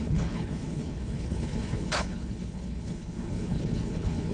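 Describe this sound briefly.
Airbus A320 cabin noise while taxiing: a steady low rumble of the engines and the airframe rolling.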